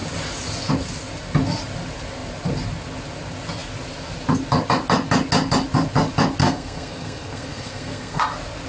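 Spatula knocking and scraping against a wok while stir-frying sweet potato jelly cubes: a few single knocks, then a quick run of about a dozen strikes, roughly five a second, over two seconds, and one last knock near the end. A steady hiss runs underneath.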